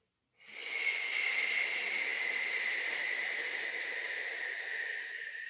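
A woman's long, slow exhale, a steady breathy hiss lasting about five seconds that fades away at the end.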